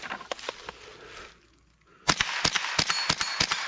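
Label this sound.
rifle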